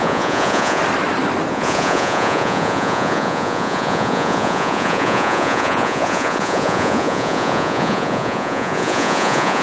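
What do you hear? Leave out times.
Concrete Genie floor grinder grinding wet concrete to strip an epoxy coating: a steady rushing noise that swells and eases several times.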